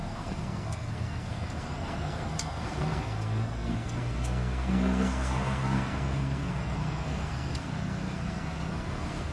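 Road traffic: a motor vehicle's engine running close by, swelling louder through the middle and easing off again, with a few faint clicks.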